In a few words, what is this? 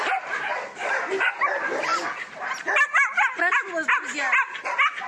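puppy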